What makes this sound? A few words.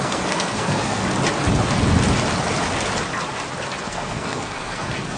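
thunderstorm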